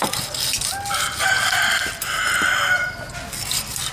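A rooster crowing once, one long call of about two seconds starting about a second in. It comes just after a single knock of a cleaver chopping pork on a wooden board.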